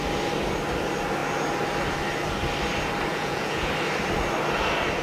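Boeing 737-800's CFM56-7B turbofan engines running at taxi power as the airliner rolls past: a steady jet rumble with a thin whine that fades about two-thirds of the way through.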